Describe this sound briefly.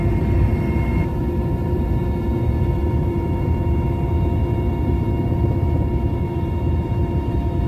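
Mi-8-family helicopter in flight, heard from inside the cabin.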